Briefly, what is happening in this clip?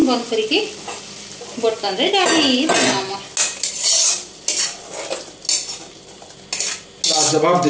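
Spatula stirring a curry in a metal pan, scraping and clinking against the pan, with a light sizzle and some pitched scraping squeaks.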